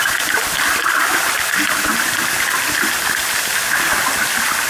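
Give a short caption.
Underwater ambience picked up by a camera held below the surface over a coral reef.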